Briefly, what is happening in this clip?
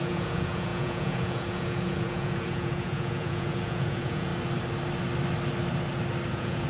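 Claas Jaguar 970 self-propelled forage harvester chopping maize under load, its MAN engine running steadily together with the tractor pulling the trailer alongside.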